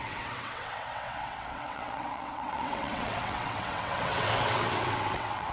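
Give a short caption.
Rear-loader garbage truck driving past.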